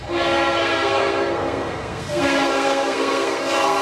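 Diesel freight locomotive's multi-chime air horn sounding two long blasts, the second starting about two and a half seconds in and still held at the end, over the low rumble of the train.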